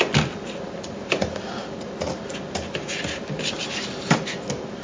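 A metal fork pricking holes in raw potatoes: a string of short, sharp clicks and taps at uneven intervals as the tines stab through the skin.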